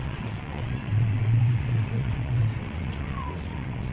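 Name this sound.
seabird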